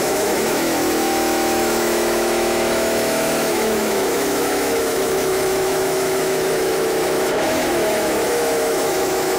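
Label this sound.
snowmobile engine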